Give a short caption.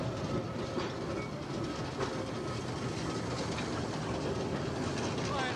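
Electric interurban railcar of the Hershey Electric Railway running along the track: a steady rumble of wheels on rail with occasional clicks.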